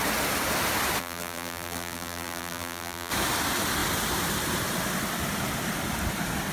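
Small waterfall cascading over rock in a narrow gorge: a steady, loud rush of falling water, getting slightly quieter about halfway through.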